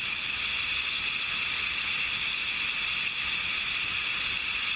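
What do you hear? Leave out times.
Light aircraft in level flight, heard through a camera on its wing: a steady, loud rush of airflow mixed with the engine and propeller drone, unchanging throughout.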